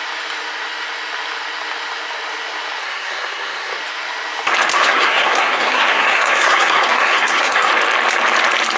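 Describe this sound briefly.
Rice porridge simmering in a cast-iron pot while it is stirred with a wooden spoon.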